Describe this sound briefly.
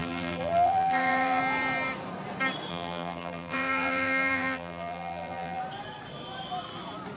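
Crowd voices and shouting in the street.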